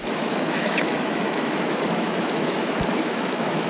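An insect chirping in a steady rhythm, about two high chirps a second, over an even rushing hiss that comes in about half a second in.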